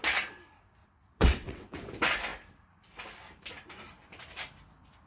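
A 215 lb atlas stone heaved over a bar and dropping to the ground with one heavy thud about a second in, with the lifter's short hard breaths just before and after it and a few lighter knocks as the stone is handled again.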